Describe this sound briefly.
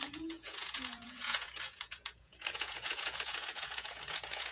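Coloured sugar sprinkles pattering onto chocolate-glazed donuts and an aluminium baking tray.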